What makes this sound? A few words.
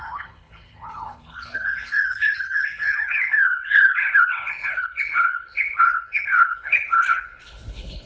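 animal call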